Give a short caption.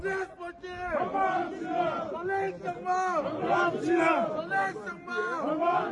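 A crowd shouting and cheering, many voices overlapping loudly in rising and falling shouts.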